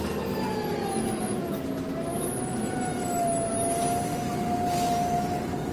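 Volvo B7TL bus running, heard from inside the saloon: its Voith gearbox whines, the pitch sliding down as the bus eases off and then holding steady, over the diesel engine and road rumble.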